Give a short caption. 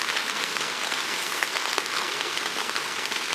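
Steady rain falling on a campsite and on tent fabric.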